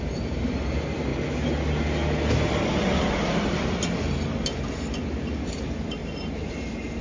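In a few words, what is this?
clinking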